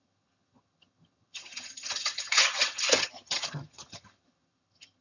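Plastic wrapper of a trading-card pack crinkling and tearing as it is ripped open, a dense crackle of about three seconds, followed by a few faint clicks of cards being handled.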